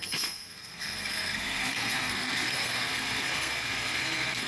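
Hydraulic pump of a horse-pulling dynamometer truck whining steadily as the horse team drags the truck, the pump braking it to hold the pulling load. The pump noise comes up about a second in, after a short sharp sound.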